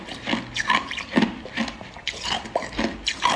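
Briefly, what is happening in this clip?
Hard clear ice being bitten and crunched between the teeth: a continuous, irregular run of sharp cracks and crunches.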